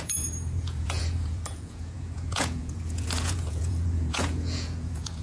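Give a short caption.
Ferrocerium rod scraped with a steel striker.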